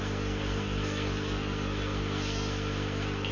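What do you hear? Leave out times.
A steady low hum made of several unchanging tones, under an even soft hiss, with a few faint ticks.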